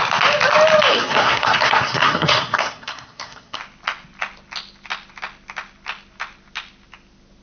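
Applause at the close of a talk: a dense burst of clapping for about three and a half seconds, then thinning to scattered single claps that die away.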